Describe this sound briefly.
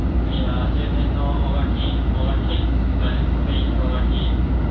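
JR Central 313 series electric train running along the track, heard from the driver's cab: a steady rumble of wheels on rail with a few sharp clicks.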